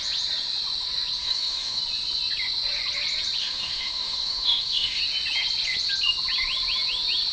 種瓜路4-2號, 桃米里 Puli Township - Early morning
Birdsong, Chicken sounds, Frogs chirping, Early morning
Nantou County, Taiwan, June 2015